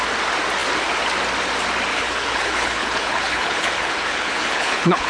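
River water flowing steadily, with one brief loud sound a little past four and a half seconds in.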